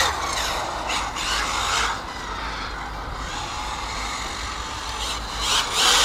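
A ZD Racing 08425 1/8-scale brushless RC buggy running on a 4S battery: motor whine and tyre noise from hard driving and quick left-right turns. It is louder at first, quieter in the middle, and louder again near the end.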